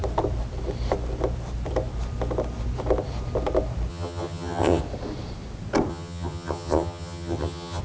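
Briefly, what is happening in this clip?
Hand Phillips screwdriver driving screws through a plastic end cap into a running board: faint, irregular clicks and scrapes as the screwdriver is turned and re-gripped.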